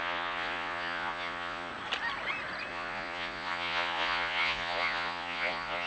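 Many birds chirping and calling, with soft paddle splashes from a small inflatable boat.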